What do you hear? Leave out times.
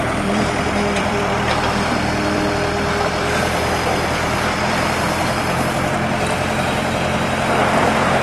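Diesel engine of a Volvo EW55 wheeled excavator running steadily while the boom and bucket are worked, its note shifting slightly now and then as the hydraulics take load.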